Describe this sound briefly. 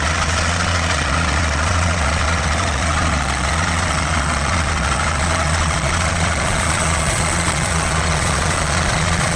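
Shantui SD22 crawler bulldozer's diesel engine running steadily while it pushes dirt.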